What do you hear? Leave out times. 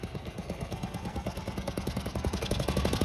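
1935 Moto Guzzi motorcycle engine running under way, its separate firing beats plainly audible, growing louder as the bike comes past.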